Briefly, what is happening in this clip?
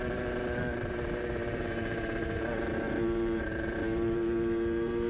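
Kawasaki Ninja RR two-stroke engine, with a ported cylinder, a PWK 30 carburettor and an ABRT exhaust, pulling under load.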